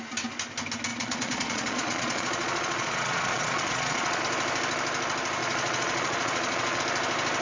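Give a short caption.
Briggs & Stratton 17.5 hp lawn tractor engine starting on a little choke.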